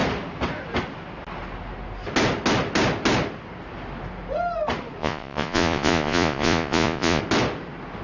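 A shipboard automatic gun firing at a target boat in three bursts of sharp shots, about five a second, the last burst the longest.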